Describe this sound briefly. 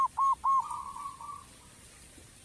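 Zebra dove (perkutut) cooing.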